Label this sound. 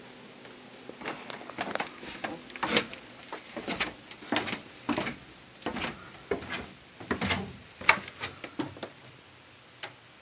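knocks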